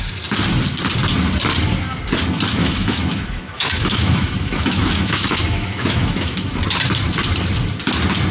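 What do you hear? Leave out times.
Simulated rifle fire from several air-powered M16 trainer rifles.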